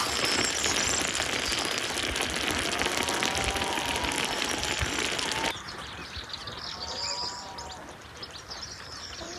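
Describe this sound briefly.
Outdoor birdsong.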